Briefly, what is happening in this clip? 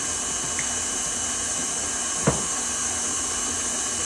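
KitchenAid Artisan stand mixer running at low speed, its dough hook mixing flour into bread dough, a steady motor whine.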